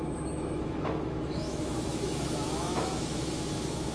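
Metre-gauge passenger train running, heard from inside the carriage: a steady low rumble with a knock from the wheels about a second in and again near three seconds. About one and a half seconds in, a loud hiss sets in and keeps going.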